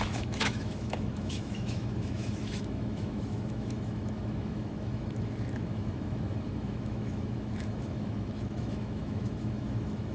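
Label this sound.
machine hum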